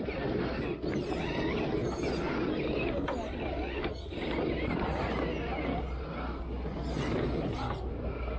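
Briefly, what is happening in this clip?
Radio-controlled scale crawler's electric motor and gears whirring as it crawls slowly up a wooden slatted ramp, its tyres clicking and bumping over the boards.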